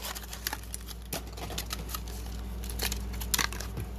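Clear plastic blister packaging crinkling and crackling in the hands as a die-cast toy car is worked out of it, an irregular string of small clicks throughout.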